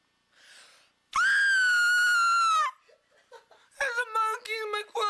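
A breath drawn in, then a loud, high-pitched shriek held for about a second and a half. About a second after the shriek a young man's voice starts wailing in short, choppy sobbing bursts.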